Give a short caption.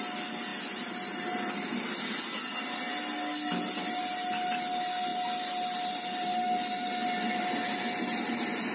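Electric freight locomotive passing close by with a loud, steady mechanical drone.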